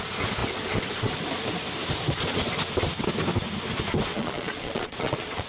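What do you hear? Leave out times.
Hand brush and dustpan sweeping dust off a workshop floor: irregular short brushing scrapes and knocks with pauses between them.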